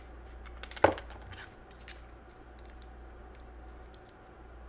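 Small metallic clicks and clinks from an aluminum mechanical vape mod's parts being handled and threaded onto a test connector. A sharper knock comes about a second in, then a few faint ticks.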